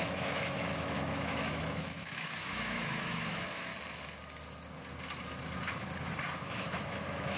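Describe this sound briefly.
Forestry mulcher on a Bobcat skid-steer running hard, its engine drone mixed with the drum grinding up brush and saplings.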